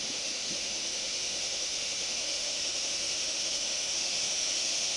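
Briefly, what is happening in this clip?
Compressed air hissing steadily from a three-phase electric locomotive's air dryer while the compressor runs, with a faint steady hum beneath it. The dryer is leaking continuously, a fault that calls for bypassing it.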